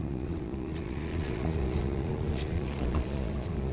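Steady low hum of a large store's room tone, with a single thump about three seconds in.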